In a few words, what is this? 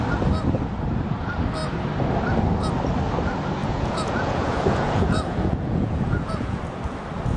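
goose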